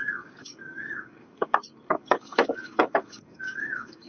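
A bird gives a short arching whistled call four times. Midway, a plastic drinks bottle fitted as a sprinkler crackles as it is squeezed, with a hiss of water spraying onto potting soil.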